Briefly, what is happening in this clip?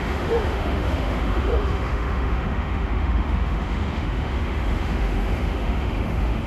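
Steady rumble of vehicles driving along the street below, with a deep low drone and no distinct events.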